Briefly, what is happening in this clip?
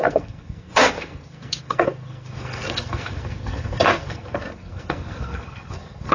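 Sharp knocks from construction work, about six of them at irregular intervals, over a low steady hum.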